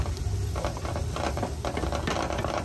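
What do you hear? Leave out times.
Onion, garlic and ginger frying in butter in a pan, sizzling, with the tomato just added.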